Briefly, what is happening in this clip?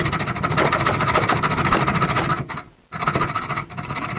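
Hand file rasping on a small steel pin clamped in a bench vise: light clicks and taps of handling.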